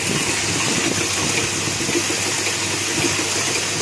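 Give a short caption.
Automatic magnetic-core clip assembling machine running: its vibratory bowl feeders keep up a steady low hum and a dense, even rattling hiss of small steel parts moving in the bowls, along with the machine's pneumatic stations.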